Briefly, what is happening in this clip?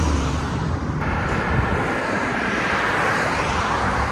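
2015 Lexus RC F's 5.0-litre V8, running through Valvetronic Designs mufflers with the valves open, accelerating hard on a drive-off.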